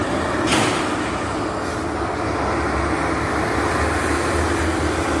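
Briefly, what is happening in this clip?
Road traffic on a dual carriageway.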